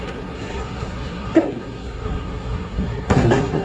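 Steady rumbling background noise, with a sharp knock about one and a half seconds in and a louder short cluster of knocks near the end.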